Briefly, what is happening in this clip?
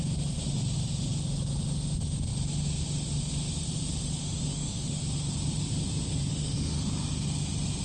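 Steady outdoor background noise: a continuous low hum with an even hiss above it, and no distinct hoofbeats standing out.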